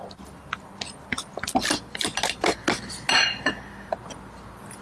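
Wire whisk tapping and clicking against a glass bowl while a third of the meringue is stirred into chocolate egg-yolk batter: a quick, uneven run of light taps, busiest in the middle.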